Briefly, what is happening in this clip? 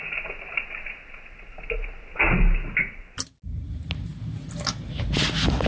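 Slowed-down, muffled audio of an African bullfrog's feeding strike on a king worm.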